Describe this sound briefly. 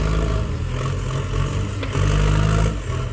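Diesel engines of JCB 3DX backhoe loaders working under load, revving up and easing back as they dig soil and lift full loader buckets, with a few brief knocks.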